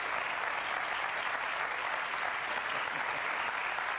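Studio audience applauding, a steady, dense clapping that holds at one level throughout.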